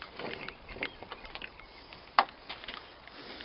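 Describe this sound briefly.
A few light clicks and knocks of tool handling.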